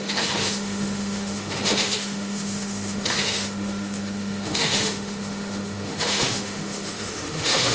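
Automatic vertical pouch packaging machine running with a steady motor hum and a short metallic clatter about every one and a half seconds, one for each seal-and-cut cycle that turns out a filled pouch.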